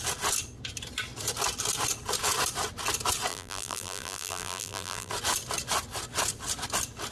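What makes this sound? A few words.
box grater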